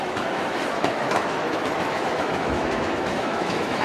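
Steady rumbling noise of a large indoor riding hall, with a couple of sharp knocks just after a second in.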